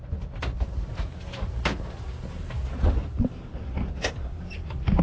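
Steady low rumble of the boat's engines running, with scattered sharp knocks and clatter of gear being handled on the deck, about one a second.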